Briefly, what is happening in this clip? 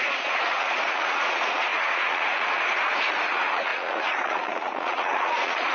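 Loud, steady rush of wind over the helmet camera's microphone during a fast speed-riding descent, the skier flying and skiing under a small parachute wing, with a few faint crackles.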